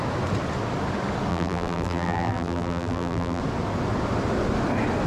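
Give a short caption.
Shallow mountain stream rushing over rocks and through riffles.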